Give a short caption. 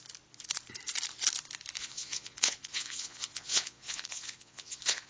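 Foil wrapper of a Panini Prizm football card pack being torn open by hand.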